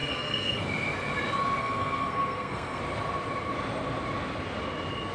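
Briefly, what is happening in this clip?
Container freight train wagons rolling past on a curve, their wheels squealing in several steady high tones over the rumble of the wheels.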